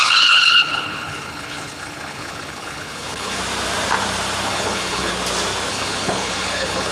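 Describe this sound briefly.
Car tyres squealing under hard braking.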